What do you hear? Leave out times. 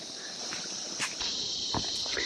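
A steady, high-pitched insect chorus, with irregular soft footsteps on a dirt path.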